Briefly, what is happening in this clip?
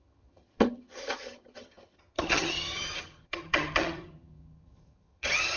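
Cordless drill-driver run in several short bursts, its motor whine rising and falling, backing the screws out of a homemade rotary-valve engine's cover plate.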